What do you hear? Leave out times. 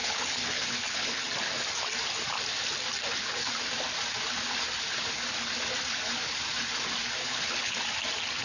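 Irrigation water trickling steadily along a muddy earthen furrow channel and into a pool.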